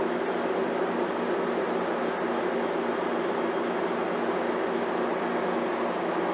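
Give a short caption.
Steady diesel drone of a BNSF GE AC4400CW locomotive hauling a Metrolink commuter train as its bilevel coaches roll slowly past, several low steady tones held throughout.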